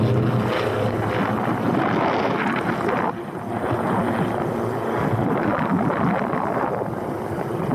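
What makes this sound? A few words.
propeller aircraft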